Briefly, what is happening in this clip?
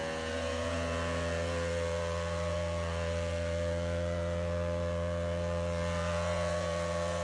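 Tohatsu V20ES portable fire pump engine running steadily under load while pumping a hose jet.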